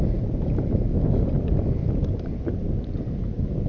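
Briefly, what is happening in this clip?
Wind buffeting the camera's microphone in a low, uneven rumble that rises and falls in gusts.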